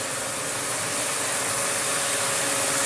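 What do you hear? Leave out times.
Rotary glass-bottle washing machine running steadily: a motor hum under the hiss of its water spray nozzles as the turntable carries the inverted bottles round.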